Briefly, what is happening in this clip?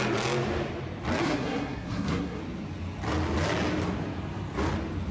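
Monster truck's supercharged V8 revving hard again and again, the pitch climbing and dropping over and over as the truck is driven around the arena floor.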